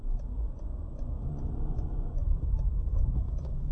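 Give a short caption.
Road and engine noise inside a moving car, picked up by a dashboard camera: a steady low rumble.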